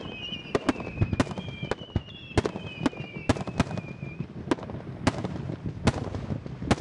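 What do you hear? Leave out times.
Fireworks display: dozens of sharp bangs from aerial shells going off.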